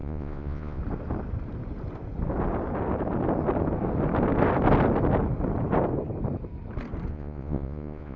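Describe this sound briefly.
Wind rushing over the microphone and mountain bike tyres rolling over a dry dirt trail on a fast downhill ride, with frequent knocks and rattles from bumps.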